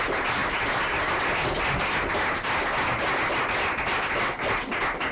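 Audience applauding: many hands clapping at once, dense and steady, stopping near the end.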